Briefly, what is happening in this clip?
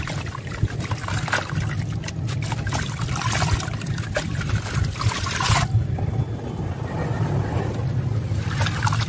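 Dry crumbly chunk being broken up by hand, its grit and crumbs trickling and splashing into a tub of water, with many small crunchy clicks.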